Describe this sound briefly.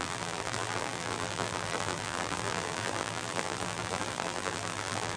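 Steady rain falling, a dense patter of many small drops.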